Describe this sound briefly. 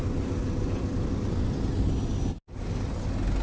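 Diesel truck engine idling nearby.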